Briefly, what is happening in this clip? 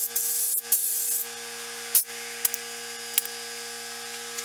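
Spray gun hissing as lacquer is sprayed.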